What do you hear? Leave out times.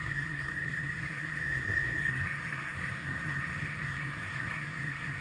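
Snowmobile running steadily at speed.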